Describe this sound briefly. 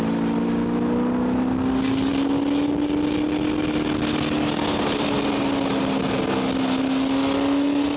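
Two modified Corvette V8s running on the street.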